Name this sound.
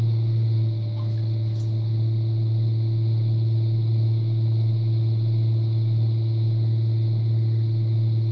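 pottery wheel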